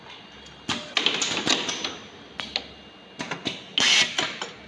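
USB Type-C cable soldering machine running with a steady hum. From about a second in, its pneumatic cylinders and fixtures clack and click in a quick irregular run, with a short burst of air hiss about four seconds in.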